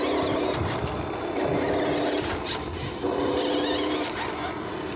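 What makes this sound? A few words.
RC truck motor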